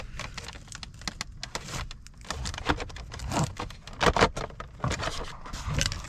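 Plastic clicks, taps and rattles as the front lens and bezel of a Ford Escape instrument cluster are handled and pressed back onto the cluster housing, with a cluster of louder clicks about four seconds in as a side clip is worked.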